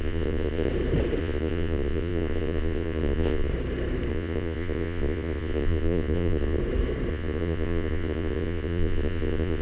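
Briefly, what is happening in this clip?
Honda scooter engine running steadily while riding, with no change in speed.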